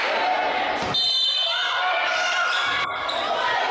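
Gym sound from a volleyball match recording: the ball being struck during a rally, with voices echoing in a large hall.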